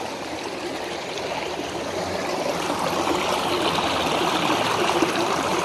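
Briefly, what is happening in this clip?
Spring-fed stream water rushing and splashing down a small cascade in a narrow rocky channel, a steady rush of water.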